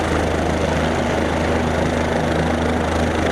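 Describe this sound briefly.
OH-58 Kiowa helicopter running on the ground.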